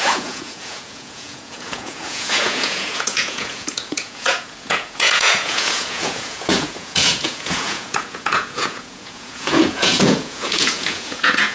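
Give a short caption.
Hard plastic GoPro mount parts handled: a J-hook buckle slid and snapped into an adhesive mount on a helmet shell.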